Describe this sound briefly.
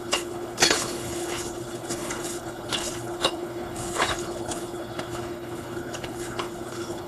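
Steel blade heating in a coal forge fire: irregular clicks, scrapes and crackles as the blade and tongs shift in the burning coal, over a steady hum.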